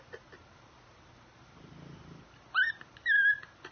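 A sleeping dog snoring softly, then two short, high, squeaky whines near the end, the first rising in pitch, as the dog wakes.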